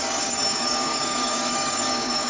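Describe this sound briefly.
SCM Morbidelli CX 100 CNC panel machining centre cutting melamine-faced particleboard.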